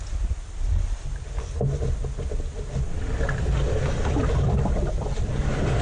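Aluminium canoe hull sliding and scraping up over wooden skid logs and soft ground as it is hauled ashore by its bow rope. The sound carries through the hull into the camera mount, so it comes across as a low, grinding scrape that sounds like scraping on rocks, with a knock about one and a half seconds in and a louder scrape from about two and a half seconds in.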